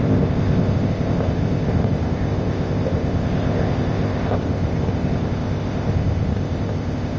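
Steady engine and road noise of a vehicle driving at speed, a low drone with a faint steady whine above it.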